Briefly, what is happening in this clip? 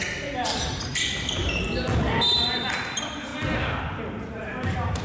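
Basketball bouncing on a wooden gym floor during play, with players calling out. The repeated knocks and voices echo in a large hall.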